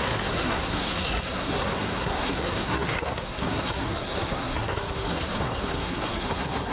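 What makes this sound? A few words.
wind noise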